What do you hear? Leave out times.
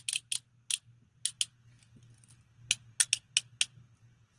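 Steel handcuffs worked in gloved hands.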